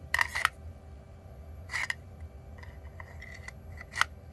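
Sharp plastic clicks and knocks from handling the black plastic magnetic charging base of a Pro'sKit SI-B166 battery soldering iron, about five distinct clicks spread through, the loudest about half a second in and about four seconds in.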